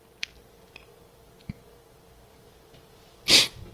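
A few faint mouse clicks, then one short breath close to the microphone about three and a half seconds in.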